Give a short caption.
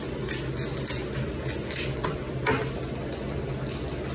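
Candy being unwrapped and eaten.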